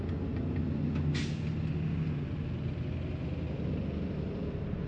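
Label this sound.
power tool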